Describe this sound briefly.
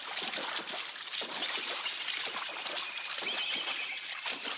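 Steady running water, splashing and trickling.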